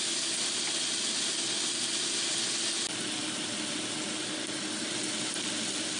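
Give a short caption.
Chopped beets, carrots and onions frying in olive oil in a skillet: a steady sizzling hiss, with a few light knocks.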